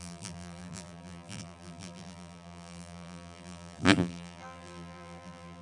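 Scissors snipping ribbon, a few light clicks, then a single loud knock about three and a half seconds in.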